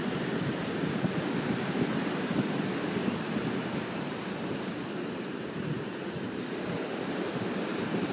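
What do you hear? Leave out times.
Ocean surf breaking and washing against a rock jetty, a continuous rushing that swells and eases, with wind gusting on the microphone.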